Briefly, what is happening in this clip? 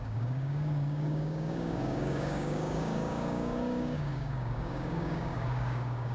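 Pontiac V8 muscle car heard from inside the cabin, accelerating through the gears.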